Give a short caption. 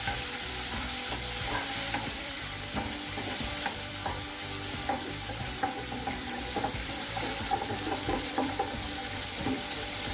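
Garlic frying in hot oil in a stainless steel wok.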